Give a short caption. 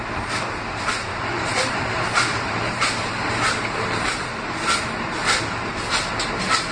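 R160B subway car running on the track as it pulls out of a station, heard from inside the car.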